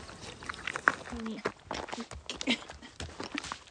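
Wild pony licking and nuzzling a hiker's bare skin for the salt in her sweat: irregular soft smacks and clicks of its lips and tongue close to the microphone.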